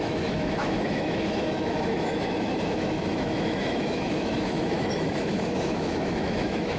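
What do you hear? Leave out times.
Loaded freight train of coal hopper cars rolling past close by: a steady rumble and clickety-clack of steel wheels on the rails, with the cars rattling.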